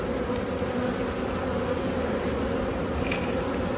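A honeybee colony buzzing steadily from an open hive, a continuous even hum.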